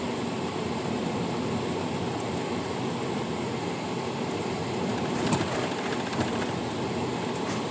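Steady road and engine noise heard inside a moving car's cabin, with a single sharp click about five seconds in.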